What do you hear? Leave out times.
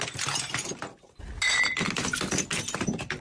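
Glass bottles smashing on stairs, with bottles and broken shards clattering and clinking down the steps.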